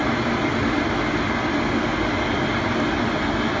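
Steady, even hiss of background room noise with no distinct sounds in it.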